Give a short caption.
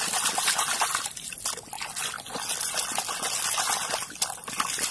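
Water splashing and sloshing irregularly as a small plastic toy is swished back and forth by hand through shallow muddy water to wash it.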